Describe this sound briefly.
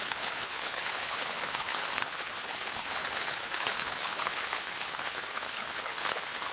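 Steady rain falling: an even hiss made of many small drop strikes, with no let-up.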